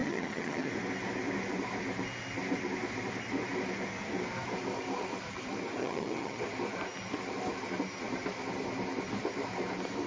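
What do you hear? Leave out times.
Monoprice Select Plus 3D printer printing: its stepper motors whine in shifting tones that glide up and down in pitch as the print head moves, over the steady whir of the cooling fan.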